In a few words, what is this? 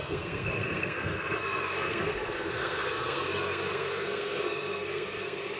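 engine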